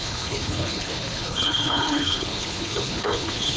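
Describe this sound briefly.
Marinated fish steaks shallow-frying in hot oil in a nonstick pan, a steady sizzle, as a steel spatula turns them.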